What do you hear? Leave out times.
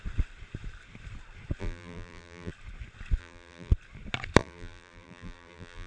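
People wading through waist-deep muddy water.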